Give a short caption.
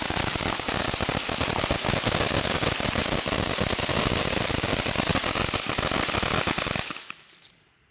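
Fox Fireworks 'Voltage' ground fountain firing.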